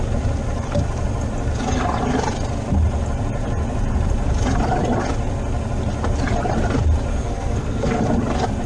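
Steady low rumble of wind and water against a small inflatable boat at sea, with scattered faint splashes and knocks.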